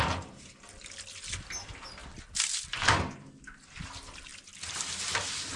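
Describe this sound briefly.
Metal barrel stove being scrubbed by hand: irregular rubbing and scraping strokes on the wet steel top and sides.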